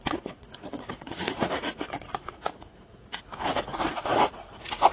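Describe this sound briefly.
Small cardboard box being opened by hand: a flat metal tool scraping and slitting along the carton, with the cardboard flaps rubbing and clicking as they are pried open, in irregular spells of scratching separated by short pauses.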